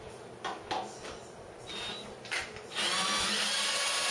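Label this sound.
cordless drill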